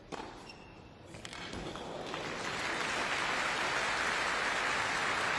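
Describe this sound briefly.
Tennis rally in an indoor arena.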